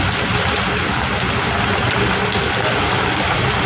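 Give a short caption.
Battered chicken pakodi pieces deep-frying in hot oil, a steady sizzle with scattered faint pops.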